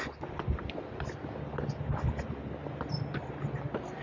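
Footsteps going down stone steps: irregular light taps and scuffs. A brief high chirp comes a little after three seconds in.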